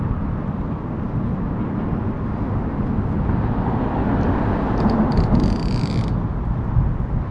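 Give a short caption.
Wind buffeting the microphone, a low rumbling noise that rises and falls in gusts.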